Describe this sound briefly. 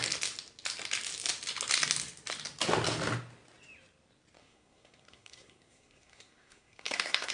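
Crinkly wrappers of surprise eggs and candies being handled and unwrapped, in repeated bursts of crackling with short quiet pauses between.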